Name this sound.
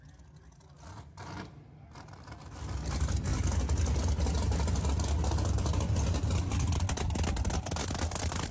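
car engine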